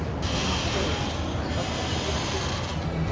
Phra Borom Maha Ratchawang, Phra Nakhon, Bangkok, Thailand - drone log 09/03/2013 b
Than Thien Pier
(zoom h2, build in mic)
9 March 2013, ~16:00